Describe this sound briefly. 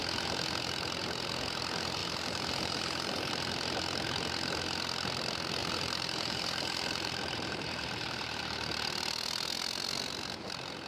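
Allis-Chalmers WC tractor's four-cylinder engine running steadily as the tractor drives along the road, heard from the tractor itself, with two brief slight dips in loudness.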